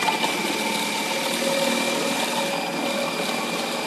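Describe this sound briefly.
Food processor motor running steadily and loud with its fine shredding disc spinning, a steady high whine over a grinding rattle as carrots are pressed down the feed tube.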